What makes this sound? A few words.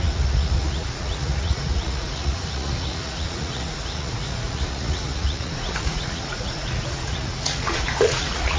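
wading splashes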